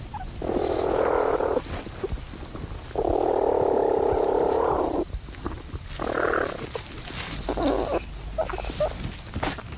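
Platypus young suckling from their mother inside the nesting burrow, heard through a microphone in the chamber. There are several harsh, noisy bursts: one about a second long, a longer one of about two seconds, then two short ones near the end.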